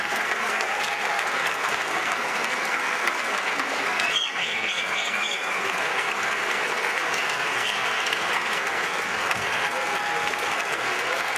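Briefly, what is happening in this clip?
Large audience applauding steadily, with a few high shouts and whistles standing out above the clapping now and then.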